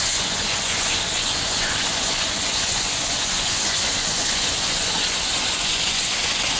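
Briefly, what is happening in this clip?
Marinated chicken pieces frying in oil and butter in a pan over a high gas flame.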